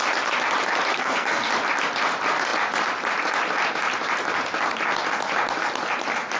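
Audience applauding with steady clapping from many hands, thinning near the end.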